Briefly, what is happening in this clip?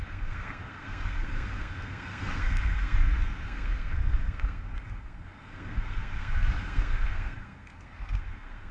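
Wind rushing over a helmet-mounted camera's microphone as a downhill mountain bike speeds down a rough dirt trail, with a constant low rumble and rattle from the bike over the bumps.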